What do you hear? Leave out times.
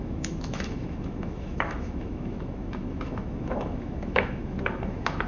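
A large sheet of vinyl window film crackling in scattered short snaps and ticks as it is handled and its edge pulled back from wet glass, over a steady low background rumble.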